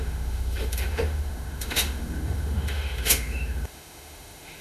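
Sharp metallic clicks and light taps of a small hand tool working on a steel knife blade clamped in a bench vise, over a steady low hum that cuts off abruptly about four seconds in. One faint tick follows near the end.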